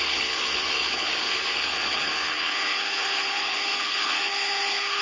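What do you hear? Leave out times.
Ryobi cordless trim router running steadily, its round-over bit cutting a radius along the edge of an aluminium hydrofoil fuselage. The whine shifts in pitch several times as the cut loads and eases along the pass.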